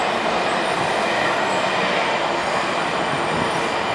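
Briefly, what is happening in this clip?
Washington Metro 2000-series train pulling into an underground station and slowing to a stop: steady wheel and track rumble with a faint whine that shifts in pitch, and a few short hisses.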